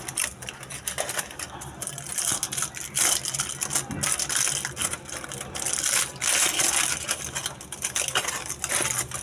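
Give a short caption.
Aluminium foil wrapper of a milk chocolate bar crinkling as hands unfold it.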